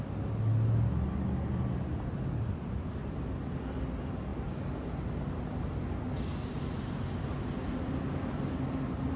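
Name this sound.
ship machinery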